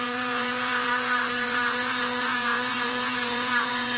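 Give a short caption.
Powered surgical bone saw cutting through the femoral neck to remove the arthritic femoral head. A steady motor whine starts a moment in.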